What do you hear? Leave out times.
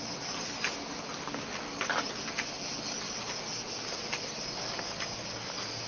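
Steady high-pitched chorus of summer insects shrilling in the countryside.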